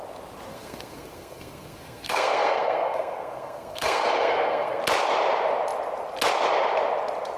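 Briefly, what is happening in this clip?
A Walther PDP F 9mm pistol fired at a slow, steady pace.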